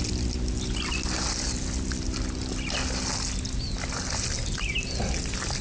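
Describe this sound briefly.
Bare hands digging and squelching through soft, wet swamp mud, with scattered slaps and sloshes as the mud is scooped and probed for eels.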